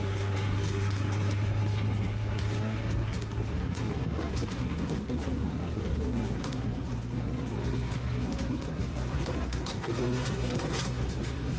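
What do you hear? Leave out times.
Tourist road train heard from aboard a carriage: its engine runs with a steady low hum at low speed while the carriages rattle and click over the road.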